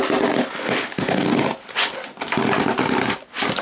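Cardboard box's tear-off strip being ripped open along the lid, a rough crackling rip in several pulls.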